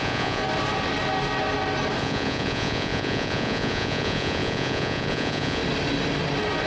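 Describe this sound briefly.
Freight train cars, covered hoppers, rolling steadily past with the continuous noise of steel wheels on rail.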